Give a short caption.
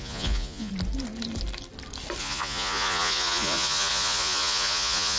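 Marinated fish going into hot coconut oil with curry leaves.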